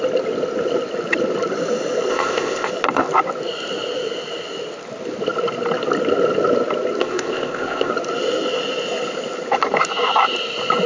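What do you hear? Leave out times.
Underwater sound of a scuba diver's breathing through a regulator.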